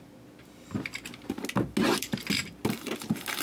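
Trading card box packaging being handled and torn open: a click at the start, then after about a second a run of irregular crinkling, tearing and scraping sounds.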